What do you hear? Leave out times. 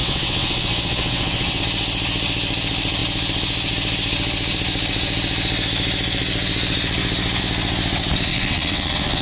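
Stationary single-cylinder diesel engine running steadily, driving a circular sawmill.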